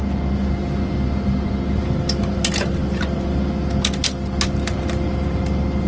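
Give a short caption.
Y81 hydraulic scrap metal baler at work: a steady low machine hum, with a run of sharp cracks and snaps as scrap metal is crushed in the press.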